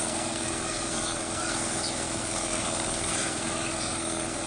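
Steady machine drone, like an engine or motor running at constant speed, with a few faint high chirps over it.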